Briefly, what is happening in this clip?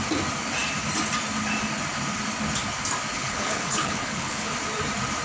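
Portable automatic gas-cutting carriage running on its small drive motor: a steady mechanical hum and hiss.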